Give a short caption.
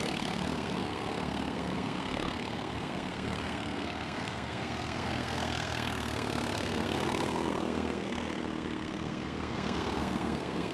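Several stock car racing engines running laps on a paved oval, a continuous engine noise whose pitch rises and falls as the cars pass and accelerate through the turns.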